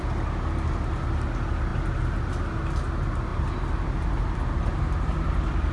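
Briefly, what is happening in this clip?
Steady low rumble of city street traffic, with a faint steady hum.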